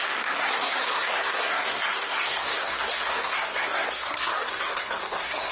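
Audience applauding, many hands clapping at once, with the performers clapping along; it eases off slightly near the end.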